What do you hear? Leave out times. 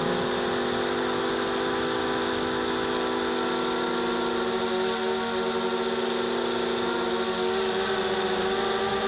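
XHover 230 mini quadcopter's motors and propellers whining as it flies, heard loud and close through its onboard camera.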